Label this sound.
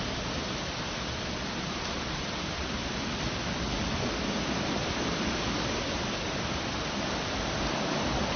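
wind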